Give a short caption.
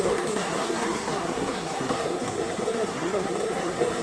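Steady rushing roar of a commercial kitchen's wok stove and extractor hood, with a constant hum and scattered clinks of a steel ladle against metal containers.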